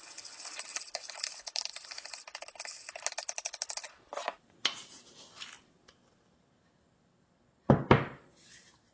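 Metal spoon stirring liquid in a bowl, scraping and clinking rapidly against the bowl for about four and a half seconds, then a few slower strokes. After a short pause, two loud knocks close together near the end.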